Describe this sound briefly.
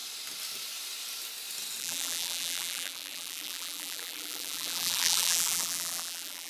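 Model DD51 diesel locomotive running on model railway track.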